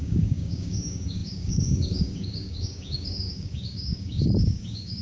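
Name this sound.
bird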